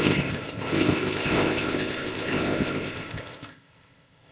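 Black domestic sewing machine stitching a seam, running in one burst of about three and a half seconds that starts abruptly, slackens briefly about a second in, then stops. It is sewing a doubled piping strip onto the edge of a kurti slit.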